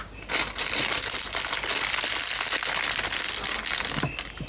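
A small clear plastic bag of foam beads crinkling as it is squeezed and shaken in the hands: a dense crackle that dies down near the end.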